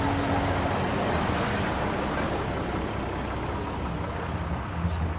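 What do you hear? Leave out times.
Street traffic: a steady car-engine rumble with vehicles passing by, their pitch sweeping up and down.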